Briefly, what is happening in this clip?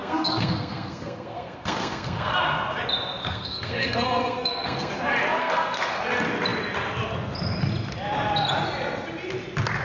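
Basketball game in a large gym: the ball bouncing on the hardwood court and players calling out indistinctly, with a hall echo.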